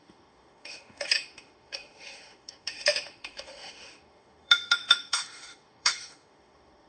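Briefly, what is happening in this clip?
Kitchen knife clinking and scraping against a glass jar and bowl while scooping out a thick spread, in irregular clusters of sharp, briefly ringing taps.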